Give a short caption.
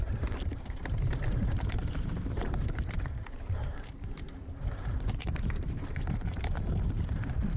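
Yeti SB6 mountain bike riding fast down a dirt trail: wind buffets the camera microphone in a heavy, swelling rumble, and tyres on dirt and leaves go by with frequent sharp clicks and rattles from the bike over bumps.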